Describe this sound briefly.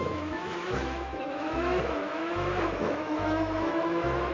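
Race car engine revving hard, its pitch climbing in repeated sweeps as it goes up through the gears.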